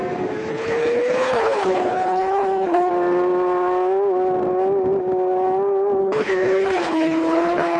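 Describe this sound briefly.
Racing motorcycle engines at high revs, several bikes passing one after another. The engine pitch climbs and drops in steps with gear changes, and each bike comes up loud as it sweeps past.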